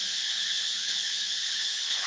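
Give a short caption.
Steady, high-pitched drone of an insect chorus, cicada-like, holding an even level throughout.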